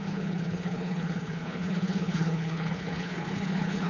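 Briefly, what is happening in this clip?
CFR electric locomotive hauling a passenger train slowly past.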